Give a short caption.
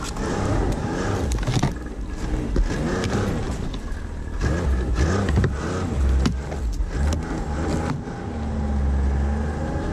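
Ski-Doo Skandic 900 ACE snowmobile's three-cylinder four-stroke engine running under load, its pitch rising and falling as the throttle is worked, with a steady higher whine alongside.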